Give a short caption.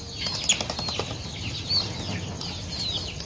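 A dense flock of white broiler chickens peeping continuously, many short, high, falling calls overlapping.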